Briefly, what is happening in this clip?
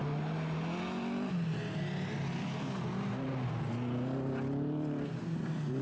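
Several bilcross cars' engines running at high revs, their pitch rising and falling as they accelerate and lift through corners.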